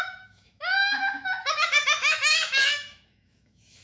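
A young child laughing, high-pitched: a short burst, then a longer run of quick laugh pulses that stops about three seconds in.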